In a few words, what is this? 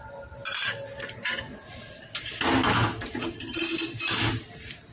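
ladle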